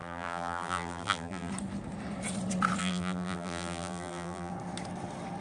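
Hands digging in wet beach mud and sand: scattered squelching, crunching scrapes and clicks, the sharpest about a second in, over a faint steady low hum.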